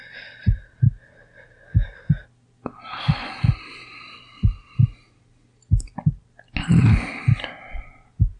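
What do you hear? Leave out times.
Slow heartbeat.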